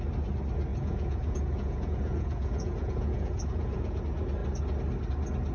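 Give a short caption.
Tractor engine running steadily as the tractor drives across a field, heard from the driver's seat in the cab, with a deep, even drone. A few faint, short high ticks are scattered through it.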